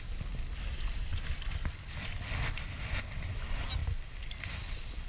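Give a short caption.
Outdoor sound from a small boat on a lake: low wind rumble on the microphone and water moving against the hull, with a few light clicks and rustles of rod and reel handling as a jerkbait is reeled in.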